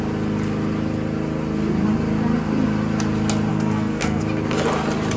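Steady low hum of a running motor, holding one even pitch. A few light clicks and rustles of soil and plastic being handled come in the second half.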